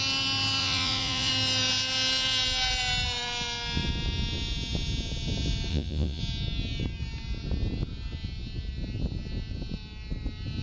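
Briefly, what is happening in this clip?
RC model aerobatic plane's engine running overhead, its pitch rising and falling as it manoeuvres.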